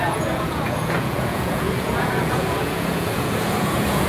Zhongyang N. Rd., Sanchong Dist., New Taipei City - SoundWalk, Traditional markets
Sanzhong District, New Taipei City, Taiwan, 9 November